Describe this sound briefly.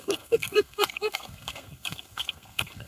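Pembroke Welsh Corgi lapping water from a stainless-steel bowl: a quick run of short, wet lapping clicks.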